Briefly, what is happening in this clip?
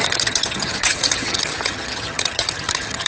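Wood fire of a burning pallet in a metal fire bowl, crackling and popping in quick, irregular snaps.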